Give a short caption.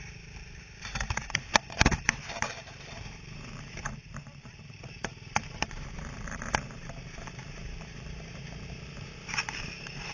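Small petrol engine of a mini buggy running under way, with knocks and rattles from the bumpy ride over dirt and paving stones.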